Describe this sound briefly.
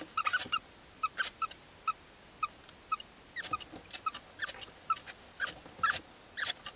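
Hoopoe nestlings calling in a nest box.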